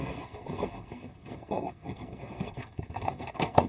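Light scraping and rustling of a homemade cardboard vending machine being handled as a foam squishy toy is put inside, with a few short taps near the end.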